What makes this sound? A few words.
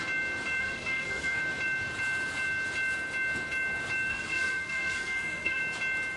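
freight train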